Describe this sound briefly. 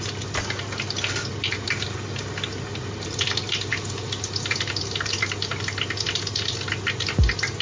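Hot oil crackling and spattering around breaded corn dogs deep-frying in a pot, a dense run of small pops.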